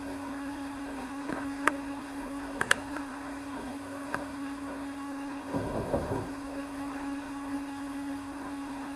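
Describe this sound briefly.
Steady low hum of a running desktop computer.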